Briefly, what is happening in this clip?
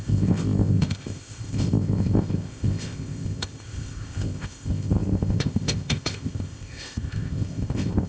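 Sugar syrup boiling hard in an iron kadhai while a metal slotted skimmer scoops off the scum, with scattered sharp clicks of the skimmer against the pan. Wind on the microphone gives a heavy, uneven low rumble that is the loudest thing throughout.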